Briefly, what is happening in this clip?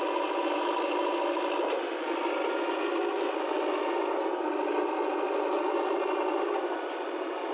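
JCB 3DX Eco backhoe loader's diesel engine running steadily under hydraulic load as the backhoe arm digs and lifts soil. Its note shifts in level a few times as the arm works, with a few faint knocks.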